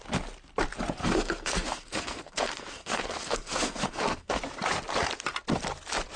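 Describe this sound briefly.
Footsteps walking through loose garbage: an irregular run of crunches and crinkles as trash is crushed underfoot.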